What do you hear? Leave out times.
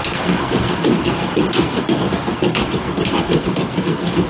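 Greens and pork sizzling in a 50 cm wok over a gas burner while a metal ladle stirs and scrapes them.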